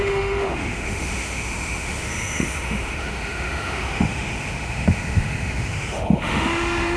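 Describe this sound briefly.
Huina 1593 RC excavator's small electric motors whining in several spells as it swings its cab and works its arm and bucket, each whine steady with a short rise and fall at start and stop.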